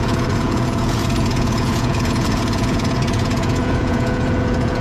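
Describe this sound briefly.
Skid steer loader's diesel engine running steadily, heard from inside the cab.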